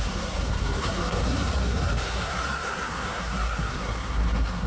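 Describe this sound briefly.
1996 Mustang SVT Cobra's 4.6-litre V8 through a Bassani exhaust.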